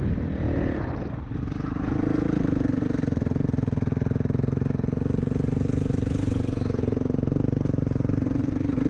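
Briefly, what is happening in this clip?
Motocross motorcycle engines running hard, the engine note rising and falling as the throttle opens and closes.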